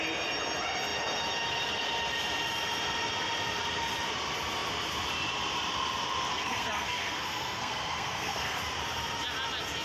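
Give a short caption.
Orange Line electric metro train moving along the station platform behind the platform screen doors: a loud, steady rumble and rush of wheels and traction motors, with a faint whine running through it.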